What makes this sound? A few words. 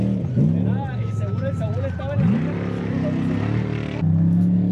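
race vehicle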